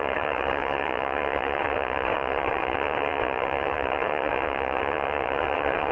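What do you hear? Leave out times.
Steady shortwave static hiss from an Icom IC-R30 receiver in upper-sideband mode, tuned to the 8918 kHz aeronautical channel, with no transmission heard.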